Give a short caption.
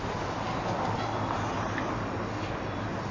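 Steady city street noise, mostly road traffic, with no single sound standing out.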